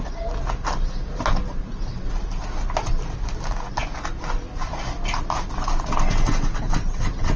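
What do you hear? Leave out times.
Hand twisting the plastic hub cap off an electric fan's blade shaft: irregular small plastic clicks and scrapes, with the blade rattling on its shaft.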